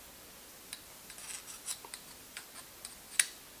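A few faint, light metallic clicks and scrapes of a small metal tool's tip against the stainless-steel build deck of a rebuildable dripping atomizer, the loudest a sharp click about three and a half seconds in.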